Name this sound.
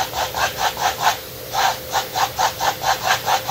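paintbrush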